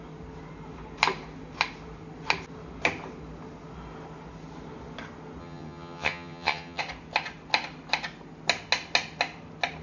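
Kitchen knife chopping cucumber on a wooden cutting board. There are four spaced chops in the first few seconds, then a quicker run of about ten chops, roughly two or three a second, in the second half. A low steady hum runs underneath.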